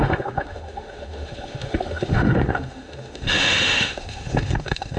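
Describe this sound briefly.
Scuba diver breathing through a regulator underwater: a short hiss on each inhale.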